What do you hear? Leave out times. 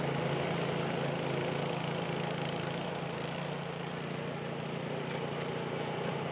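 Gas snowblower engine running steadily while it clears and throws snow, loud and close.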